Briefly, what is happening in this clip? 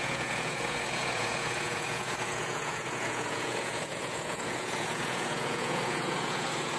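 Cord-making machine on a sewing-machine table running steadily, its electric motor and rotating shaft giving a continuous mechanical hum and rattle.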